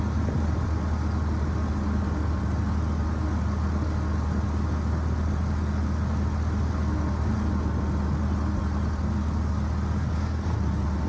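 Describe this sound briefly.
A 40 hp EFI Pro-Drive mud motor runs hard under load as the boat pushes through thick water hyacinths.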